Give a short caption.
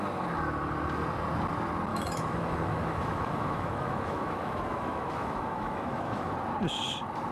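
Motorcycle engine running while riding, its pitch rising and falling as it slows and pulls through a right turn at an intersection.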